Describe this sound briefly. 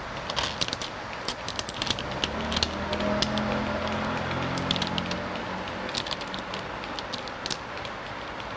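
Window tint film crackling in scattered clicks as it is handled and pressed onto a door's glass, over steady room noise.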